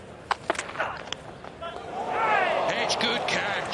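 Cricket ball struck off the bat and caught behind, heard as a few sharp knocks in the first second or so. From about two seconds in come loud shouts from the celebrating fielders, with the crowd cheering a wicket.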